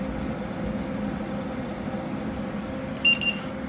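Steady hum of a PC's fans and AIO liquid-cooler pump running under load, with a short high-pitched beep from a handheld infrared thermometer a little over three seconds in.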